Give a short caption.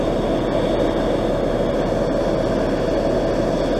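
Class 43 HST power car's diesel engine running with a steady drone as the InterCity 125 pulls slowly out of the platform.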